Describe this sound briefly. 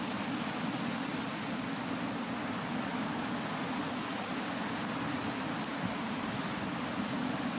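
Ocean surf washing over and around a rock revetment: a steady, continuous rush of water.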